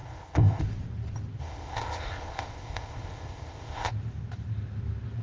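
A ball of grape slime slapped into a hand, one loud slap under half a second in, then faint sticky clicks and pops as it is squeezed and pulled between the fingers.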